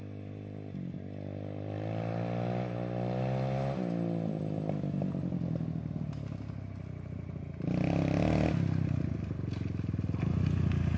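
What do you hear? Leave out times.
250 cc four-stroke dirt bike engine being ridden, its pitch rising and falling with the throttle.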